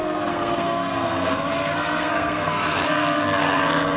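Outboard race boats running at speed: a steady drone of several overlapping engine notes, all slowly falling in pitch as the boats pass.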